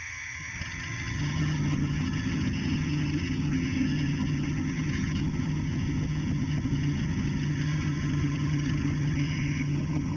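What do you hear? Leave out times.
A DJI Flame Wheel F550 hexacopter's six brushless motors and propellers, heard from a camera mounted on the frame.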